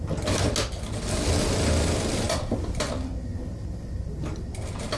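Industrial lockstitch sewing machine setting in a suit sleeve. A few sharp clicks, then the machine runs in one short burst of about a second and a half, then more scattered clicks as the cloth is repositioned under the presser foot.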